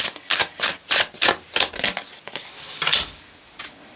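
Tarot cards being drawn from a deck and laid down on a wooden tabletop: a run of quick sharp clicks and taps, about three a second, with a lull near the end.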